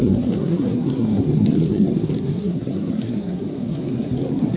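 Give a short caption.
Constant hail roar from a supercell's hail core.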